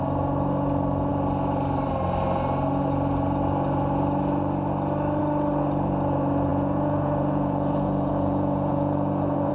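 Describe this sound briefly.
Ice resurfacer's engine running steadily, heard close up from aboard the machine.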